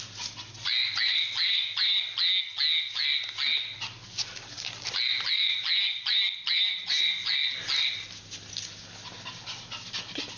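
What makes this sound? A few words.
squeak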